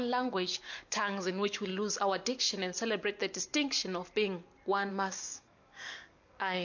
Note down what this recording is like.
Zaza Muchemwa, “Delivery…”, more of Zaza's poems at: